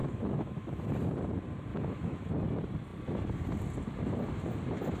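Wind buffeting the microphone: a loud, irregular low rumble that rises and falls in gusts.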